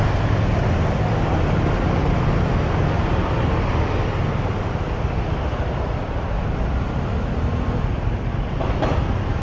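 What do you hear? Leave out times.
Steady city traffic noise heard while travelling along a street: a constant rumble of vehicle engines and road noise.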